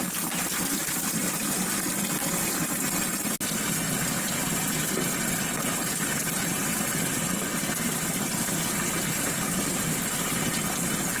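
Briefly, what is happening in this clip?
Water running from a bamboo pipe and splashing steadily into a bamboo tub.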